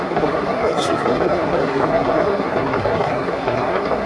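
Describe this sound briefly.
Kamome limited express electric train running past at a distance.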